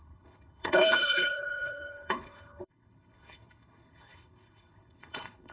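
A steel propeller shaft is set down on a tiled floor. About a second in there is a loud metallic clank that keeps ringing with a steady tone, then a second clank that cuts off abruptly, followed by a few light clicks.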